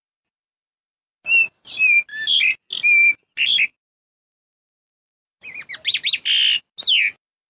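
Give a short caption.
Black-collared starling calling.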